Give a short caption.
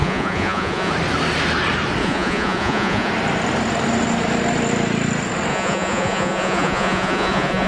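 Steady, loud roadside traffic: container trucks, lorries and motorbikes passing close by, engines and tyres running without a break.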